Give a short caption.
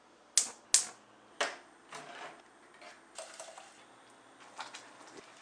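Kitchen sounds made up of a series of separate sharp clicks and clacks.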